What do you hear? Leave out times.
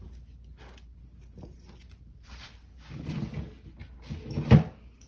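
Two puppies play-wrestling on a tile floor.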